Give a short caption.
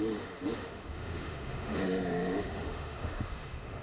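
Yamaha YZ250X two-stroke dirt bike engine under hard riding, revving up and falling back again and again as the throttle is opened and closed and gears change.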